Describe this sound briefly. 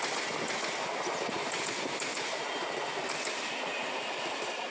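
Train passing close by, its wheels clattering over the rails with a faint high whine that slides slowly down in pitch.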